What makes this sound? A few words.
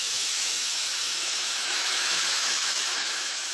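steam locomotive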